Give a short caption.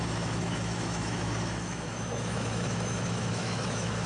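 Heavy diesel machinery of an asphalt milling machine running steadily at work, a constant low engine drone under dense grinding noise.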